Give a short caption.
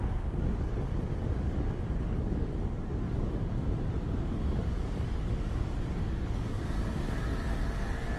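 Ducati Multistrada V4S's V4 engine under hard riding: the engine note climbs and falls with throttle and steps at gear changes, over a heavy wind rush.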